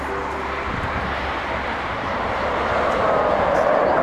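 RAAF F/A-18 Hornet fighter jet's twin turbofan engines, a dense jet rumble growing steadily louder as the jet closes in overhead.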